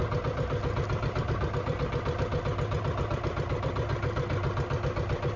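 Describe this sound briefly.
Small outrigger boat's engine running steadily under way while trolling, with a fast, even chug.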